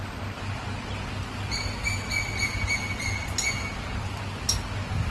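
Steady rainfall with a low hum underneath. About one and a half seconds in, a bird gives a quick run of repeated high notes, about three or four a second, for nearly two seconds, and there are two sharp clicks soon after.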